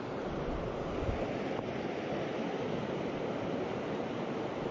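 River water rushing over a shallow rocky riffle, a steady rushing noise.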